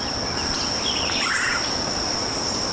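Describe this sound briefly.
Steady high-pitched drone of insects in the woods, with birds calling over it.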